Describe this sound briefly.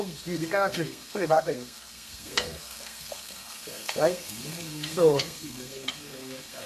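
Metal spoon scraping and stirring chicken pieces on a hot iron tawa, with a faint sizzle of frying underneath.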